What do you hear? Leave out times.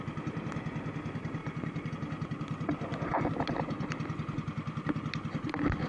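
Small outrigger boat's engine running steadily at trolling speed.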